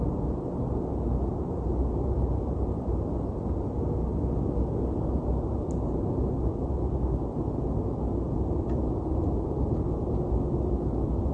Soundscapes > Other
AMBAir-Samsung Galaxy Smartphone, MCU Quiet, Nighttime Nicholas Judy TDC
A quiet nighttime air ambience.
air, ambience, nighttime, Phone-recording, quiet